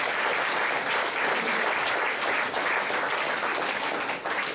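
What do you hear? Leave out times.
Audience applauding in a hall.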